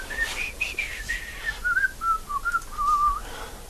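A person whistling a short tune: a string of clear notes that climbs at first, then drifts down in pitch and stops about half a second before the end.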